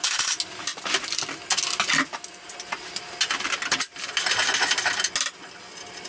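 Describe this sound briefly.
Rapid, uneven clicking and clattering of tools working on a small ATV's chassis as parts are taken off.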